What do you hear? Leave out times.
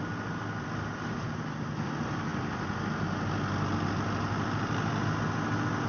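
Mahindra Arjun 555 DI tractor's four-cylinder diesel engine running steadily while the tractor is driven along the road, heard from the driver's seat right beside the upright exhaust.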